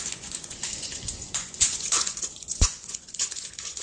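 Clear plastic film wrapped around a rolled canvas crinkling and crackling as fingers handle it and pick at it to unwrap it, with one sharp click about three seconds in.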